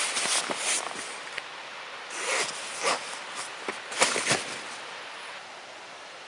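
Nylon fabric rustling and swishing as a rolled sleeping pad and its stuff sack are handled and packed, in a run of short swishes that dies down about two-thirds of the way through.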